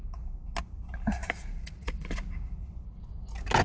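Plastic and cardboard retail packaging being pulled apart by hand to free a phone case: scattered small clicks and crinkles, then a loud sudden crackle near the end as the case comes free.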